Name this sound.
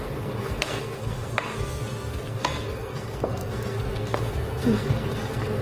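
stirring pan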